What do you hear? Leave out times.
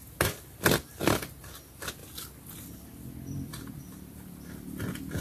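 North American beaver gnawing a tree trunk with its incisors.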